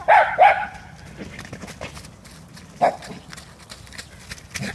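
Small dog barking in short sharp yips: two in quick succession, then one more about three seconds later, with faint footfalls on grass between.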